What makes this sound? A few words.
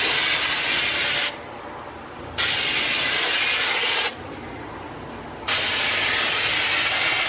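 spray paint can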